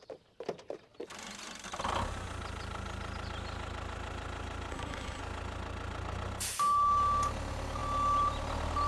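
A vehicle engine running steadily, with a reversing alarm beeping three times near the end as the tractor backs up. A few light taps come before the engine starts.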